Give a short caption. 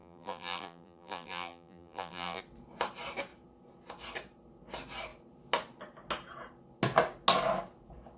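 Kitchen knife slicing soft fruit on a plastic cutting board: a string of sharp, irregular taps as the blade strikes the board, closer together in the first part and more scattered later, over a faint steady hum.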